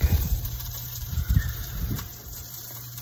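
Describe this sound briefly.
Low rumble of wind buffeting the microphone outdoors, with a few faint clicks.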